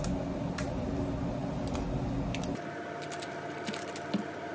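A plastic shrink seal crinkles as it is peeled off a plastic kimchi jar, with sharp clicks and taps as the jar and its lid are handled. A steady low hum stops abruptly about two and a half seconds in.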